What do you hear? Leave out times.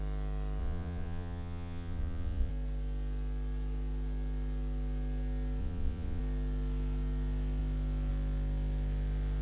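Steady electrical mains hum with a buzzy stack of overtones and a thin high whine, growing slowly louder.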